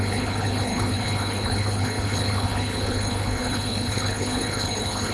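Jones & Shipman 540 surface grinder running steadily, its spindle motor giving a low hum and a thin high whine as the grinding wheel spins over a single-point diamond dresser while it is being dressed true.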